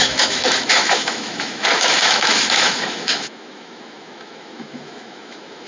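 Scissors snipping and paper rustling as a sheet of textured paper is trimmed around a book board: quick, irregular crisp clicks and crinkles that stop abruptly a little over halfway through, leaving near silence with a few faint ticks.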